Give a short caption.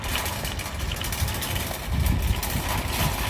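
Road traffic with a tanker truck going by, heard as a steady hiss with low rumbling.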